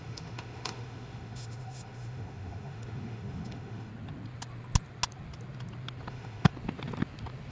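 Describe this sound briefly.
Small clicks and taps of hands working on a circuit board and metal heatsink, over a low steady hum.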